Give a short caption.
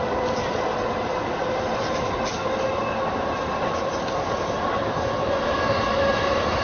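E233-1000 series electric train heard from its front cab, running through a short tunnel: a steady rolling rumble under a whine that rises slowly in pitch.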